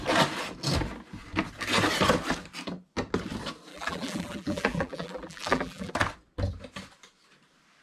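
Packaging being handled by hand as a box is unpacked: a run of rustling, scraping and light knocks that stops about six and a half seconds in.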